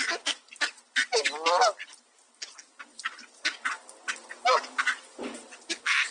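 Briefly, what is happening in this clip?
Canada geese honking among a flock of mallard ducks, with duck quacks and many short, sharp calls throughout.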